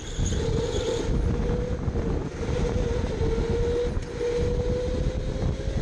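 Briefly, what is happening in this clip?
Electric go-kart motor whining as it runs. The pitch rises as the kart accelerates and dips as it slows through the corners, over a heavy rumble of chassis and floor vibration.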